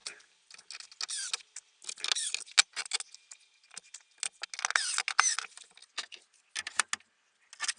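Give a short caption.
Plastic parts of a PlayStation 5 console being handled and fitted by hand: irregular clicks, taps and scrapes of hard plastic, in busier clusters with short pauses between.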